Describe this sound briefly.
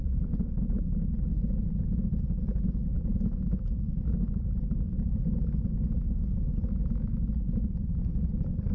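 Bicycle tyres rolling over cobblestones, heard through a camera mounted on the bike: a loud, steady low rumble with dense fine rattling as the stones shake the bike and mount.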